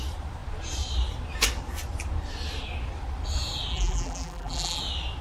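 Quick, heavy breaths, one short rushing breath about every second, from a man exerting himself through burpees and squats. A single sharp click comes about one and a half seconds in.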